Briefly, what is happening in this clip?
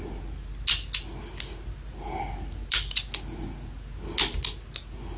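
Steel shackle of a dial combination padlock tugged against its locked latch.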